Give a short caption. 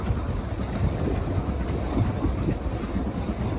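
Narrow-gauge steam locomotive running, heard from its own footplate.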